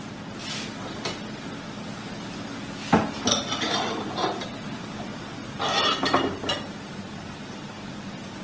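Wooden-jawed bar clamps clacking and clinking as they are set one after another to clamp braces onto a guitar top: a sharp knock about three seconds in, then two bursts of clattering.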